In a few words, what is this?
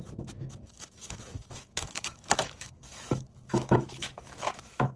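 cling film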